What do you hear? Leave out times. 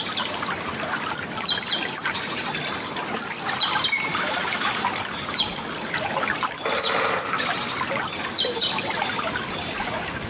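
Small songbirds chirping over and over in short, high notes that slide downward, over a steady trickle of running water.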